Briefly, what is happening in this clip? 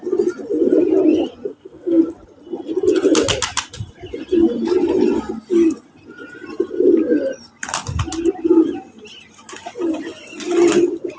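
Pigeons cooing, low coos following one another continuously.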